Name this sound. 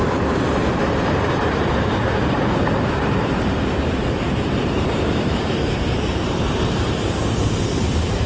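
machinery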